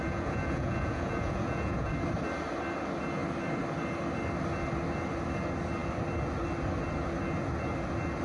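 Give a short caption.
Diesel engine of a BNSF Brandt road-rail truck running steadily at close range while the truck works on the track, with a grade-crossing bell ringing alongside.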